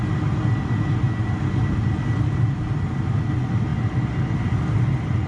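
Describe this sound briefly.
Boeing 747-400 jet engines heard from inside the cabin.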